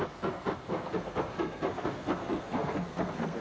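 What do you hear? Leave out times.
Double-chimney LMS Black Five 4-6-0 steam locomotive working uphill, a steady run of rhythmic beats with the rumble and clatter of the train.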